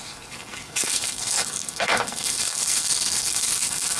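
Packaging being opened by hand, crinkling and tearing. It starts about a second in, with one sharp, louder tear about two seconds in.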